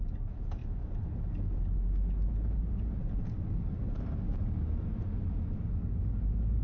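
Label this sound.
car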